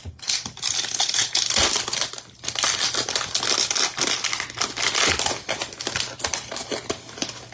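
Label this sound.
foil wrapper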